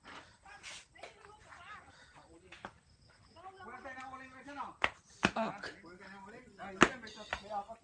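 People talking in the background, with three sharp knocks in the second half, the loudest near the end.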